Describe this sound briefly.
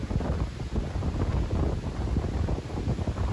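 Strong gusting wind thrashing through tall trees, the leaves rushing and rustling, with heavy wind buffeting on the phone's microphone.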